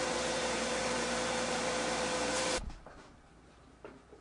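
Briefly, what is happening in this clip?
A shop vacuum with a cyclone dust separator and a small bench belt sander running together while a maple lure body is sanded on a 120-grit belt: a loud, even rush with a steady high whine.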